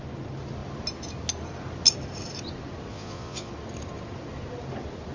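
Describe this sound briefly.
Small steel parts of a Mauser C96 locking frame and hammer clicking and clinking against each other by hand as the hammer is fitted into the frame.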